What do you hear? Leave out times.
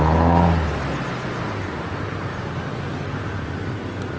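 Steady engine drone of vehicles, its low hum shifting in pitch.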